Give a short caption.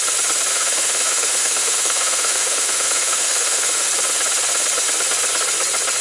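Gauge 1 model three-cylinder locomotive chassis running on compressed air: a loud, steady rush of air exhausting through the cylinders as the motion and Gresley conjugated valve gear turn over.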